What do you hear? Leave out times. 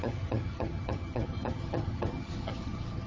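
Cleaver chopping roast meat on a chopping block.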